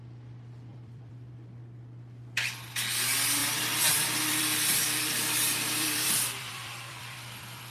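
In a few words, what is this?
angle grinder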